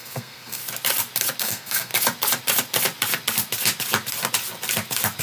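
A deck of tarot cards being shuffled by hand: quick, uneven clicks and slaps as the cards strike each other, several a second.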